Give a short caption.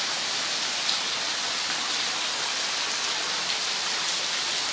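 Heavy rain falling steadily on a paved courtyard and garden foliage: an even, unbroken hiss with no let-up.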